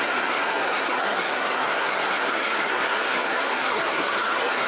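Steady rush of wind and sea water streaming past a wooden sailing ship's hull as it sails.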